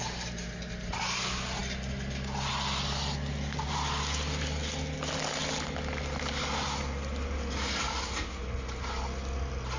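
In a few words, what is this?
trowel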